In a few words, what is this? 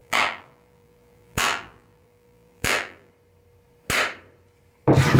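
mallet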